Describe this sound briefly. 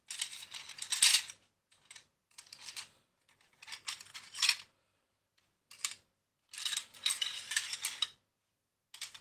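Curved wild boar tusks clicking and clattering against one another as a hand stirs through a pile of them, in irregular bursts of rattling with short pauses between.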